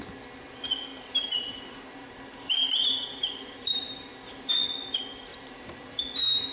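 Set screw on a car-audio distribution block being tightened down onto bare 1/0 gauge copper wire with a hand driver. It makes a series of short, high metallic squeaks, each with a click, about eight in all, the loudest around two and a half seconds in and near the end.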